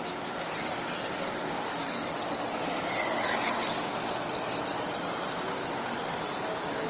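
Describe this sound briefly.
Model electric train running along the track, heard from on board: a steady rolling noise.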